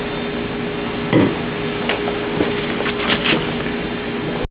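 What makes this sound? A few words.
room tone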